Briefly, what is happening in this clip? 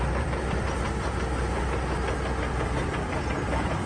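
Shantui DH17B2 bulldozer at work: its diesel engine running under load with steel crawler tracks clattering.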